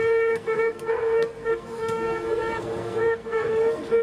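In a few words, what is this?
horn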